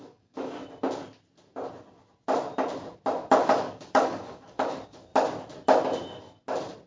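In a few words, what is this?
knocks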